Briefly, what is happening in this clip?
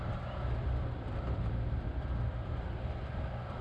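Safari vehicle's engine running steadily as it drives along a forest track, with road noise.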